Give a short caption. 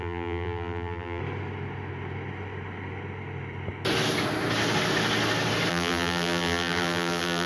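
Sampo Rosenlew SR2065 combine harvester working in the crop: a steady engine hum under the rush of the cutting and threshing.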